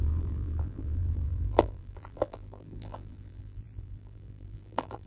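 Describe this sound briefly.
Stitch picker snagging and pulling old stitches out of the welt of a leather shoe: faint, scattered small clicks and scratches.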